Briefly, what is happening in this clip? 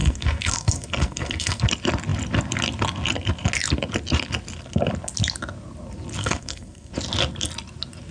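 Close-miked chewing of raw Chinese herring sashimi and its seasoned vegetable salad.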